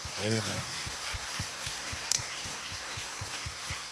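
Congregation applauding softly: an even patter of many hands clapping, with a brief voice near the start.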